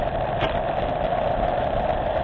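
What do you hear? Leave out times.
Motorcycle engine running at a steady cruise with road and wind noise, heard from the moving bike; the sound stays even throughout with no revving or gear changes.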